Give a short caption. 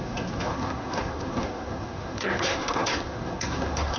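Light metallic clicks and ticks of a T-handle hex key turning the pad retaining bolt as it is screwed back into a Brembo four-piston brake caliper.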